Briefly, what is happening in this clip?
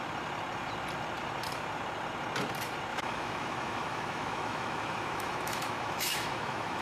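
Utility bucket truck's engine running steadily to power the raised aerial lift.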